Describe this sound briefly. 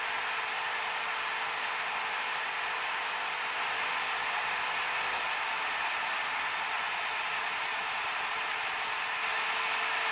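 CNC router spindle at full speed driving a single-flute end mill through 6061 aluminium plate, a steady high whine over the rasping of the cut as the tool traces the part outline.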